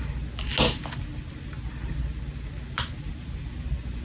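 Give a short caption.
Four faint, scattered clicks and taps of a cash binder and its envelopes being handled.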